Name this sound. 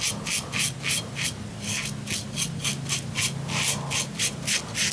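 safety razor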